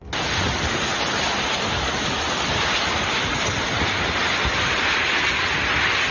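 Strong storm wind rushing in a loud, steady roar that cuts in abruptly just after the start.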